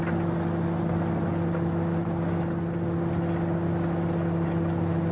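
Engine running steadily at constant speed, over the hiss and splash of a pressure-hose water jet washing ore down a gold wash plant's sluice.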